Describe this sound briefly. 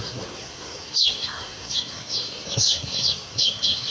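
Small birds chirping.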